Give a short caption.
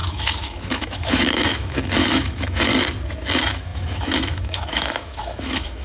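Close-miked biting and chewing of freezer frost.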